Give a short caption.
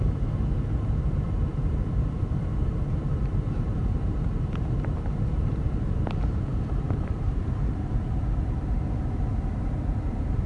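Steady low rumble of an idling car, heard from inside the cabin.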